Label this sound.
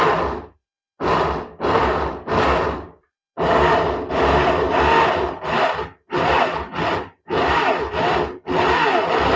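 blender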